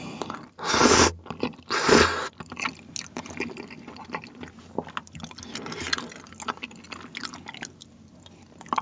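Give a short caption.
Close-miked eating of spicy tteokbokki and pasta noodles in a creamy sauce: wet, sticky chewing clicks throughout.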